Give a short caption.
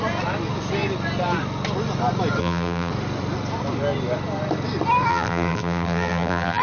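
Scattered voices of players and spectators calling across an open rugby field, over a steady low hum.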